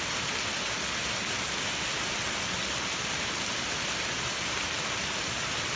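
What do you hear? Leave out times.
Steady rain falling on the leaves of a wooded backyard: an even, unbroken hiss with a few faint drips standing out.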